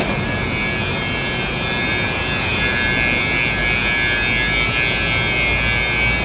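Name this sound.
electrical hum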